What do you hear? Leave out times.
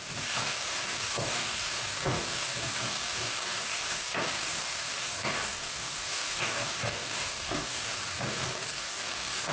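Chicken pieces sizzling in a frying pan as a wooden spatula stirs them.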